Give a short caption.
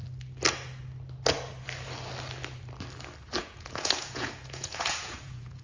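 Hands squeezing, pressing and stretching glittery slime with foam beads: irregular wet squelches, crackles and sharp pops, sometimes several in quick succession.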